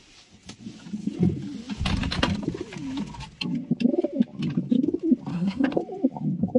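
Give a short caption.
Racing pigeons cooing over and over in a small wooden loft box.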